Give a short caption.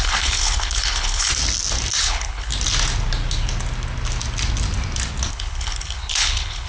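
Thin plastic wrapper on a drinking straw crinkling and tearing as it is peeled off by hand, with a few sharp crackles among the rustling.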